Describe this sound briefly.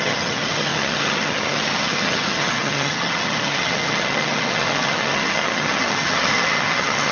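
New Holland CR10.90 combine harvester running under load while harvesting, a loud, steady mechanical drone with a thin high whine held through it.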